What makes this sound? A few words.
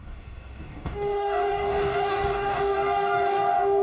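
train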